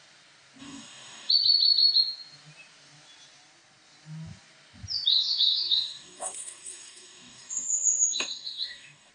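Wild songbirds chirping: several short, high trilled phrases a few seconds apart, some falling slightly in pitch.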